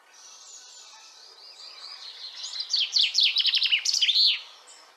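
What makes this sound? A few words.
songbird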